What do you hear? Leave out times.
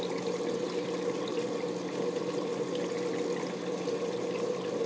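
Aquarium water circulating: steady trickling and pouring of water with faint crackles, over a low steady hum.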